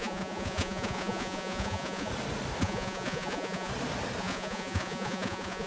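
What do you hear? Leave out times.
Steady rush of wind and water as a 55-foot sailing yacht runs fast under sail, waves and spray washing along the hull, with wind on the microphone.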